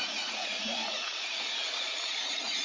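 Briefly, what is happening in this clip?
Battery-powered ride-on toys, a toy tractor and a Power Wheels Dodge truck, driving over grass: the steady whine of their small electric motors and plastic gearboxes.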